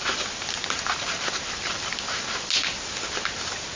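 Paper stickers being handled and tucked into a planner's pocket: faint rustling with a few light clicks, the sharpest a pair of quick ticks about two-thirds of the way through.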